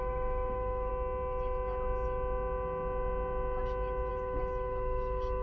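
A car horn held down in one long unbroken blast, two notes sounding together at a steady pitch.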